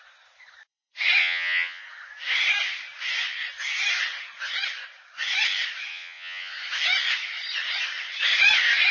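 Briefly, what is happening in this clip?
Gang-gang cockatoo calling over and over in rough, rasping, creaky screeches, packed closely together.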